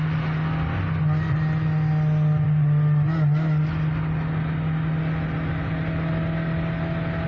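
Honda four-cylinder engine heard from inside the cabin, pulling hard at steady high revs during a roll race. There is a brief wavering in the sound about three seconds in.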